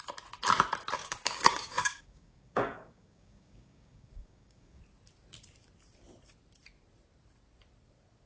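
Crackling, clicking handling noise for about three seconds as a nail polish bottle's cap is worked loose, then a short squeak falling in pitch. A few faint clicks follow.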